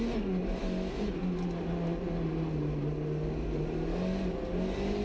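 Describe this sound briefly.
Renault 5 GT Turbo's turbocharged 1.4-litre four-cylinder engine, tuned to about 300 hp, pulling hard round a track: the revs climb and drop again and again through gear changes and corners. Mostly heard from inside the cabin.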